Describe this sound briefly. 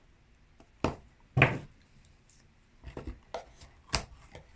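Hands handling a small cardboard gift box tied with a double-knotted ribbon, with a knife brought in to cut it: scattered light taps, scrapes and knocks.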